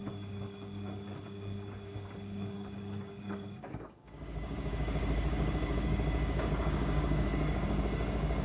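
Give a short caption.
Samsung washing machine running on a heavy 60°C wash.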